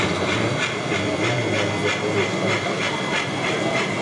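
HO scale model steam train running: ore cars and a small steam locomotive, with a steady rhythmic chuffing of about five beats a second over a continuous hiss.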